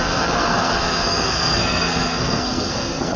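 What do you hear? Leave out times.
Align T-Rex 600 flybarless RC helicopter flying past, a steady whine from its motor and rotor blades.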